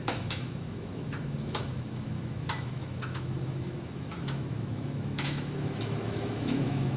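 Irregular sharp metallic clicks and clinks of a wrench working the oil drain plug on a 1989 Chevy Caprice's oil pan, the loudest about five and a half seconds in, over a steady low hum.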